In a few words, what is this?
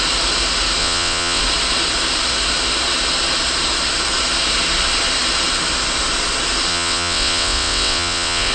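hot air station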